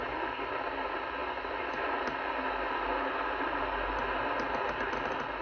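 Steady static hiss from a Midland NOAA weather radio's small speaker, the receiver tuned to the weather channel with no voice yet. A few faint clicks of its buttons being pressed come about two seconds in and near the end.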